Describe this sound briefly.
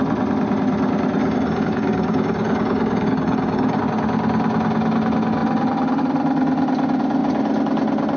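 Hydraulic shearing machine (ironworker) running, its hydraulic pump motor droning steadily.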